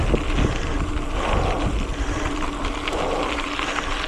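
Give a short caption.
Wind buffeting the microphone of a bike-mounted action camera while riding a mountain bike, with tyre noise and frequent knocks and rattles from the bike over rough ground.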